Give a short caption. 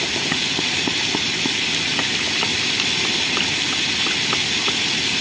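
Muscovy duck dabbling its bill in a shallow muddy puddle, with chickens pecking feed from a plastic tray: scattered soft wet clicks and small splashes over a steady faint hiss.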